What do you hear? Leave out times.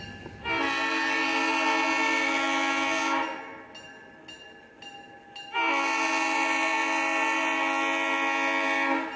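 EMD GP9 diesel locomotive's air horn sounding the grade-crossing signal: long, long, short, long, the last blast the loudest.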